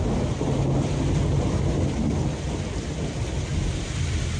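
Thunder: a deep rumble that starts suddenly, is loudest about half a second in, then rolls on and slowly fades toward the end, over a steady hiss of rain.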